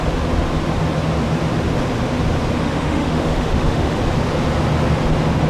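Water-damage drying equipment (air movers) running steadily: a loud, even rush of blown air with a low hum underneath.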